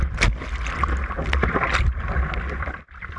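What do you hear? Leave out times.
Water rushing and splashing along a surfski's hull as it is paddled through breaking waves, with many short sharp splashes of spray and paddle strokes. A steady low rumble of wind buffets the bow-mounted microphone underneath.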